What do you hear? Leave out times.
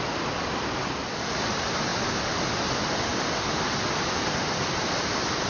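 Creek rapids rushing over rocks, a steady wash of water noise.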